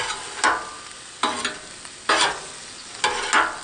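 A metal griddle tool chopping and scraping sliced steak on the steel top of a Blackstone griddle: about six ringing metal strikes, half a second to a second apart, over the steady sizzle of the meat frying.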